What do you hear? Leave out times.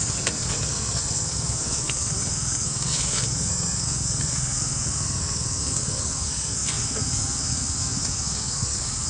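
Steady high-pitched chorus of insects, with a few faint, short clicks scattered through it.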